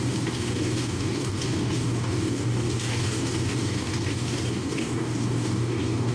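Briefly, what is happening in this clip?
Chicken wings frying in hot oil in a frying pan: a steady sizzle, with a few light clicks of metal tongs as pieces are lifted out, over a steady low hum.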